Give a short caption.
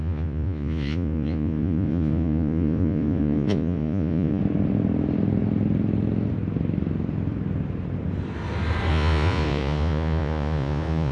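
Harley-Davidson V-twin engine running steadily while riding.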